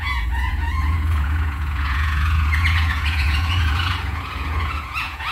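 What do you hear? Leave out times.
Small caged birds chirping and twittering.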